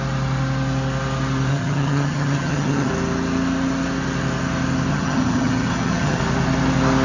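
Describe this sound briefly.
Ferris walk-behind commercial lawn mower's engine running steadily as the mower is pushed along, its level rising and falling slightly.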